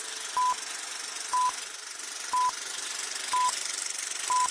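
Film-leader countdown beeps: five short, high, identical tones, one a second, one for each number counted down, over a steady hiss.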